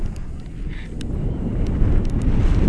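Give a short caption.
Wind buffeting the microphone of a camera on a tandem paraglider in flight.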